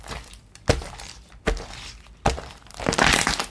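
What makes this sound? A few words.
slime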